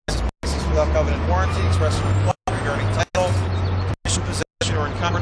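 A man's voice, an auctioneer reading out the terms of a property sale, over a steady low rumble. The sound cuts out to silence for an instant several times.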